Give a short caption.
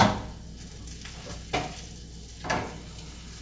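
Egg, patty pan squash and spinach sizzling in a ceramic nonstick skillet, with a few sharp knocks of the pan and its lid.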